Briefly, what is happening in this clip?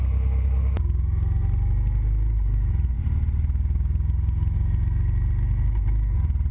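A motorcycle riding along, recorded from a camera on the rider or the bike: a steady engine drone mixed with heavy wind rumble on the microphone.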